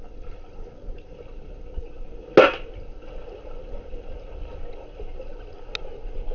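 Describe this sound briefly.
Muffled underwater sound in a swimming pool.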